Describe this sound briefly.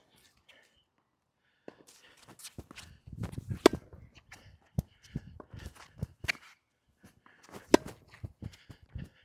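Tennis rally.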